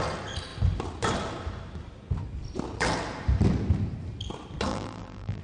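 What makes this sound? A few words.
squash ball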